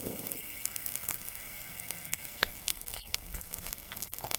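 Pancake batter sizzling on an oiled cast-iron Dutch oven lid turned upside down as a griddle over a burner, with scattered light pops.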